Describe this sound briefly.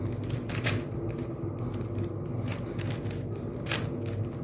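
3x3 Rubik's cube being turned by hand: irregular clicking and clacking of its plastic layers as they rotate, with a quick flurry of turns late on, over a steady low hum.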